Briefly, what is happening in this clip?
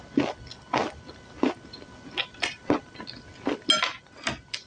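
Close-up crunching bites and chewing of a dry, grey, crumbly chunk.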